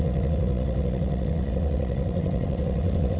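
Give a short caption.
A fishing boat's engine running steadily, giving an even, low drone that doesn't change.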